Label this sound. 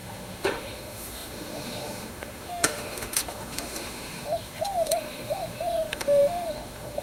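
cookware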